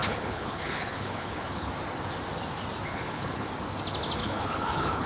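Outdoor garden ambience with birds calling: a quick high chirping trill about three and a half seconds in and a slurred, arching whistled call near the end, over a steady faint hiss and low hum.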